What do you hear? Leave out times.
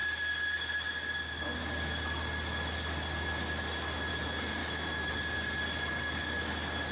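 Newman PM-1600 high-speed planer matcher running in production with lumber feeding through. It makes a steady high whine over a low hum and a rough mechanical din.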